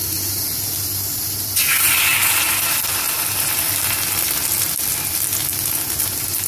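Noodlefish-and-egg omelette patties frying in hot oil in a pan: a crackling sizzle that grows louder about one and a half seconds in. A steady low hum runs underneath.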